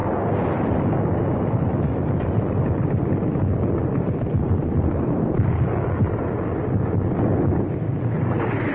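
Artillery fire and shell bursts in a dense, unbroken rumble with small sharp pops, heard on an old film soundtrack.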